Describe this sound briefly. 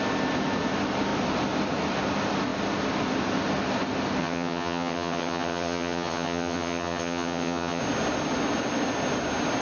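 DMG CTX 510 Eco CNC turning center running in its enclosure: a steady hum from the spinning spindle and chuck over a rush of coolant spray. Faint thin whines come and go over it.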